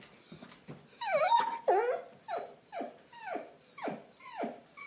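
German Shepherd whining and 'talking' in a string of short cries, each falling in pitch, about two a second, the first two louder and longer; the dog is eager to be let outside.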